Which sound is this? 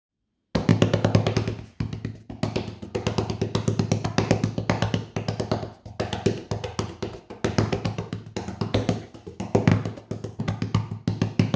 Sound effects > Human sounds and actions
TAP TAP TAP
tap tap on a wooden table